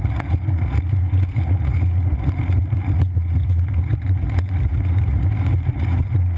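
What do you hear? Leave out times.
Steady, loud low rumble of wind buffeting and road vibration picked up by a seat-post-mounted GoPro Hero 2 while a bicycle rolls along a concrete path.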